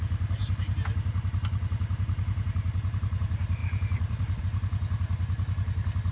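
A vehicle engine idling with a steady, even low chug, with a few faint clicks over it.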